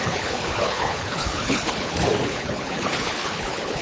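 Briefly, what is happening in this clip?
Water splashing and churning as a herd of elephants wades through a shallow river.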